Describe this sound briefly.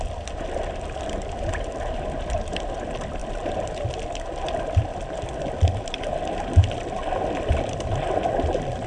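Muffled underwater water noise heard through a GoPro's waterproof housing.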